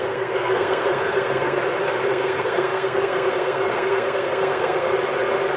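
Vertical milling machine running steadily with a drill bit in its spindle, not cutting: an even mechanical hum.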